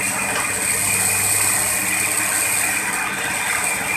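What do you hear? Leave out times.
Excavator's diesel engine running steadily.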